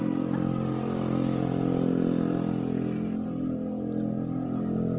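An engine running steadily at idle, a hum of even pitch; the hiss above it eases about three seconds in.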